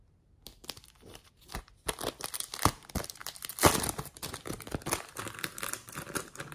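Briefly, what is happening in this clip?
Dense crackling and crinkling from a soft green silicone toy being handled and rubbed between the fingers close to the microphone. The sound comes in two long stretches with a short pause between them, and only scattered clicks follow.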